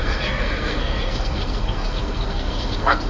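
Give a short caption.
Scattered short animal calls.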